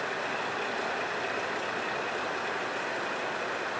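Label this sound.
diesel railcar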